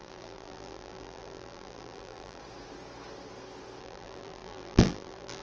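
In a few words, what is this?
potato gun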